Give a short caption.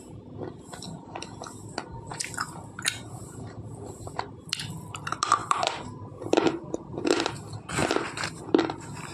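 A slate pencil being bitten and chewed, with dry, crisp crunches.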